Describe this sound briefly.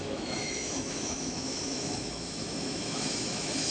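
A Stockholm Metro C14 train running, heard from inside the passenger car: a steady low rumble of wheels on rail.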